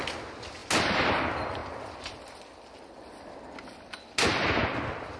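Three rifle shots fired at a charging elephant in self-defence, the second about a second and a half after the first and the third some three and a half seconds later, each followed by a long rolling echo.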